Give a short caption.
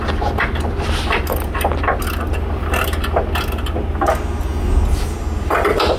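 Allen key working a treadmill's rear roller tension bolt: a series of irregular sharp clicks and ticks as the key is turned and reset.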